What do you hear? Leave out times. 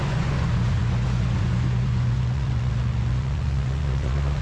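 Toyota FJ Cruiser's 4.0-litre V6 running at low revs while crawling a rocky trail, its pitch rising and falling with the throttle.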